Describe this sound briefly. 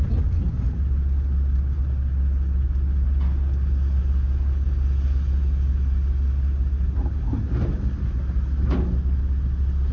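A vehicle engine running with a steady low rumble.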